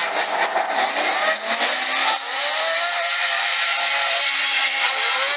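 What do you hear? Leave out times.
Two drift cars sliding in tandem, their engines revving up and down over the screech of spinning tyres.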